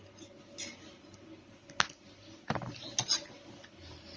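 A few light clicks of a fork against a plate: the sharpest about two seconds in, then a couple more about a second later.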